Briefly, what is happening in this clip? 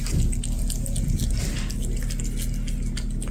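Two cats licking and lapping a purée cat treat from a squeeze tube held up close, a run of quick, irregular wet clicks of tongues and mouths.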